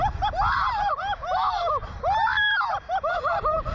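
Two riders on a slingshot ride screaming and laughing in many short rising-and-falling cries, over a steady rush of wind on the ride's on-board microphone.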